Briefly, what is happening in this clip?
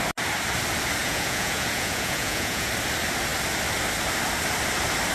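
Water pouring over a low concrete dam spillway.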